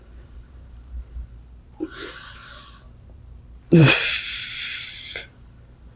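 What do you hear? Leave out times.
A man breathing hard through a set of chest flies.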